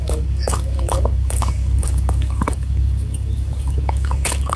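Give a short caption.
A puppy chewing: faint, irregular crunches and clicks.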